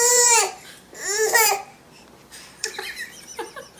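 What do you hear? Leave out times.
Toddler crying.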